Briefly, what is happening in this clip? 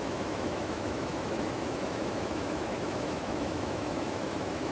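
Heavy rain pouring down steadily, an even, unbroken hiss of falling water.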